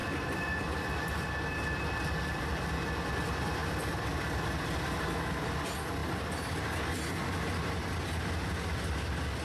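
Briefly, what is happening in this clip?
Freight train wheels squealing as a train of tank cars rolls past.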